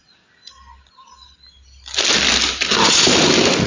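Silence for about two seconds, then clear plastic wrapping and cardboard packaging crinkling and rustling as a plastic-bagged unit is handled and set back into its box, loudest about three seconds in.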